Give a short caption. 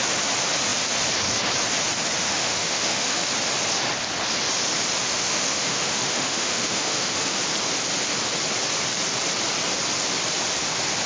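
Heavy rain falling in a steady, even downpour, with rainwater pouring off the edges of corrugated metal roofs.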